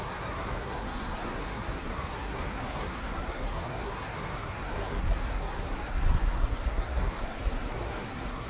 Guanxi Township, Hsinchu County - The sound of water
Walking along the river side, Walking from upstream to downstream direction, Binaural recording, Zoom H6+ Soundman OKM II
Guanxi Township, Hsinchu County, Taiwan, December 2013